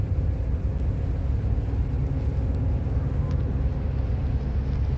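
Moving harbour ferry's steady low rumble: engine drone mixed with wind on the microphone and the wash of water along the hull.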